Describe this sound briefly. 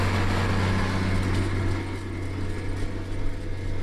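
Case IH Magnum tractor's diesel engine running steadily under load while pulling a rotary hoe, a constant low drone.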